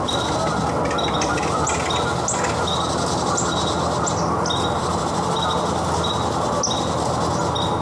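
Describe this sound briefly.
Outdoor field ambience.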